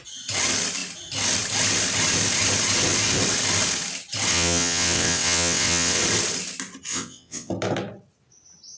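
JUKI industrial single-needle sewing machine running at speed while stitching narrow pleats into cloth: two runs of stitching with a short stop between them about three and a half seconds in. The machine stops about six and a half seconds in, followed by a few brief handling sounds.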